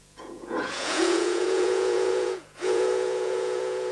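Brass steam whistle on the funnel of the small steamship SS James Goodwin blowing two blasts of about a second and a half each, with a brief break between. It opens with a rush of steam hiss before the tone sounds, and each blast holds several pitches at once.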